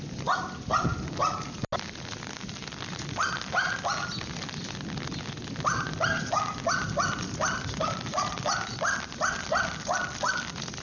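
Young dog barking in short, high yaps, a few at first and then a quick run of about three a second, over the steady hiss of falling rain.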